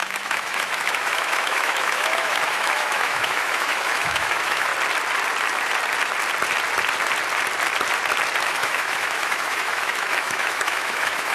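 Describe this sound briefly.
A grand piano's last chord fades out.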